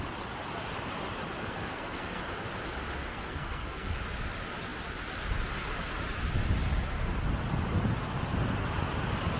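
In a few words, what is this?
wind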